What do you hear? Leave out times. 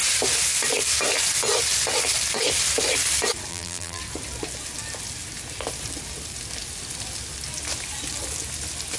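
Chopped chilies sizzling in hot oil in a steel wok.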